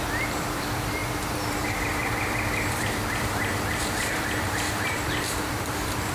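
A bird calling a quick series of short rising chirps, several a second, over a steady low hum, with a few faint sharp snaps in between.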